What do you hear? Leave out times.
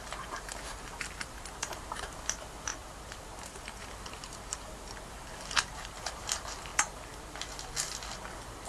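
Hens pecking pellet feed from a stainless steel bowl: irregular sharp taps of beaks on pellets and metal.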